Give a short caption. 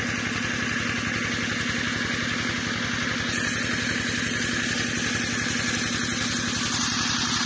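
Engine-driven irrigation water pump running steadily: an even engine drone with water gushing hard from the discharge pipe in a continuous rushing hiss.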